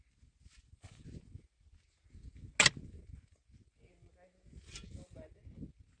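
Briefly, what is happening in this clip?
Digging in hard, stony soil.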